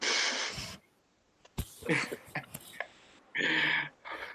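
A man's breathy chuckles and sharp exhales in several short bursts, with a short voiced sound about three and a half seconds in.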